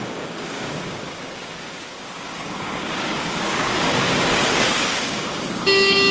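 Opening of a punk demo track: a rushing noise like surf swells and ebbs. About five and a half seconds in, a loud, steady, buzzy held tone starts suddenly.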